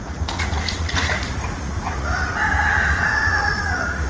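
A drawn-out animal call, one long pitched note from about two seconds in to the end, preceded by a few short sounds.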